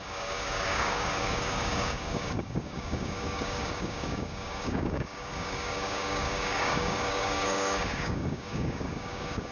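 Old two-stroke moped engine running under way, a steady buzzing note that dips briefly a couple of times.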